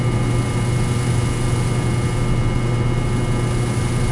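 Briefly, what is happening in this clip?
Steady low electrical hum with a few faint fixed tones over background hiss, unchanging throughout.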